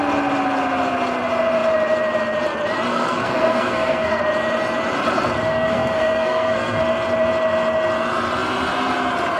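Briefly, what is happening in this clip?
Sur-Ron electric dirt bike's motor and drivetrain whining under way.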